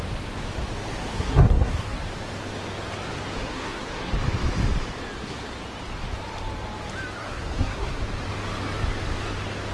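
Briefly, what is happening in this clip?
Ocean surf washing on a beach, with wind buffeting the microphone in gusts.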